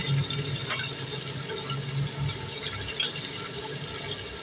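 Hot oil sizzling steadily in a steel pot of fried onions and tomatoes as ginger-garlic paste goes in, with a couple of faint clicks.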